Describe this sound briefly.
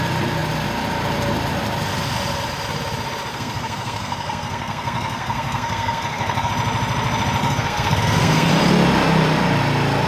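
Predator Ghost 212cc single-cylinder engine running steadily on a dyno during its break-in cycle.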